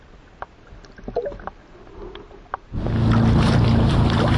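Muffled underwater sound of a pond: faint, scattered clicks and small knocks. About three seconds in it switches abruptly to open air, a steady low rushing noise.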